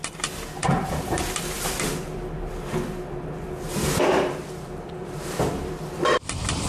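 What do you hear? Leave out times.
Scattered light clinks of dishes and cutlery over a faint steady background hiss.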